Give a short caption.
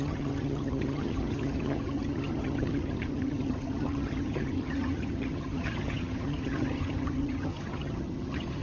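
Low steady drone of large lake freighters running across the water.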